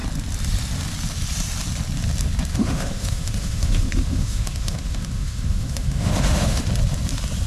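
Cooking fire crackling, with scattered sharp pops over a steady hiss; the hiss swells louder about six seconds in.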